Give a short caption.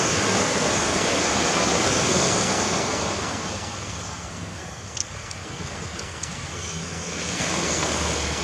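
Ocean surf washing on the beach.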